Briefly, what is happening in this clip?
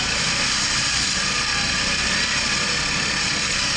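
Quad bike (ATV) engine running steadily while riding a dirt trail, heard from the rider's helmet camera.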